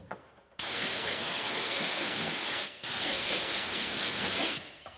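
Air-powered spray gun with a glue canister hissing as it sprays adhesive onto the backrest fabric, in two long bursts with a short break between them. A couple of sharp knocks follow near the end.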